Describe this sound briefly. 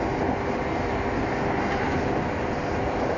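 Kintetsu 2610-series electric train running steadily, heard from inside the motor car: wheels on rail and traction motor and gear hum at an even level.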